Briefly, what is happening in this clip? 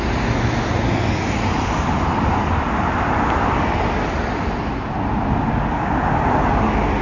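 City road traffic.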